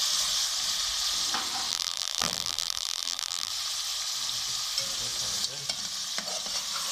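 Raw chicken pieces sizzling in hot oil with ginger-garlic paste in a pot: a steady frying hiss as the chicken starts to sear. A sharp knock comes about two seconds in, with a couple of lighter clicks later.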